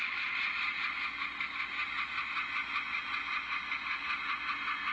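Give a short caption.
Atlas C424 model locomotive's factory LokSound decoder playing a 12-cylinder 251 diesel engine sound through its small onboard speaker.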